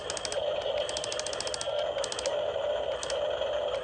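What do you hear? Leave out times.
Electric gear motors of a Huina RC excavator whining, with several runs of rapid ratcheting clicks from its gears as the upper body swings round.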